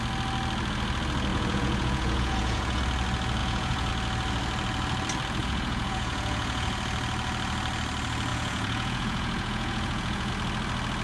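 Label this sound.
tractor engine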